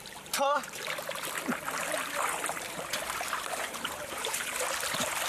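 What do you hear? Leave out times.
Muddy water sloshing and splashing as several people wade and grope through it, with faint voices.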